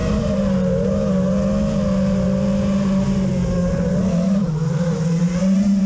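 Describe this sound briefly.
FPV quadcopter's motors and propellers buzzing steadily, heard close up from on board.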